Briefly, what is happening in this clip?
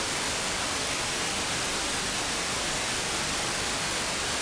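Steady radio receiver static hiss from an SDR tuned to the ArcCube-01 cubesat's 437.6 MHz telemetry downlink.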